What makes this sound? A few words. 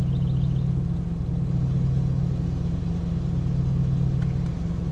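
hum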